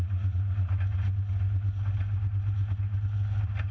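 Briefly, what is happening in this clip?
Motorboat engine running underway, a loud steady low drone.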